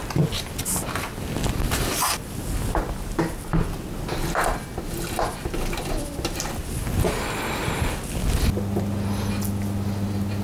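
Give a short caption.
Scattered light clicks and taps of kitchen handling as a block of vegan cheese is grated on a metal box grater over a plate and crumbled by hand.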